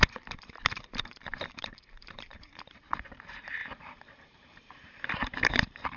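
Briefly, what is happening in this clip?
Irregular knocks, bumps and rubbing of a handheld camera being jostled.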